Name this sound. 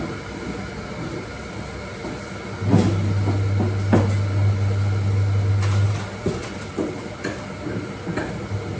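kitchen appliance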